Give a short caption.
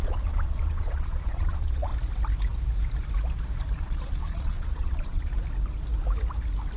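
Small river flowing: a steady rush of water with small gurgles and drips.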